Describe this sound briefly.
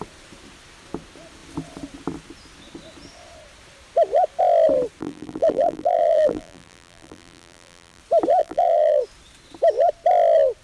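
Dove cooing.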